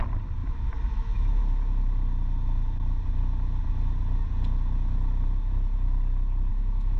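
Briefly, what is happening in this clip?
Polaris RZR XP 1000 side-by-side's twin-cylinder engine running steadily as it drives a rough dirt trail, a constant low drone mixed with wind noise.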